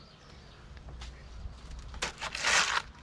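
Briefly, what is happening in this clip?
Masons' steel trowels scraping cement mortar on concrete hollow blocks, in four or five short, rough scrapes.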